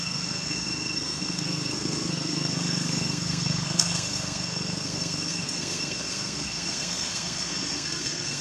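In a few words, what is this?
engine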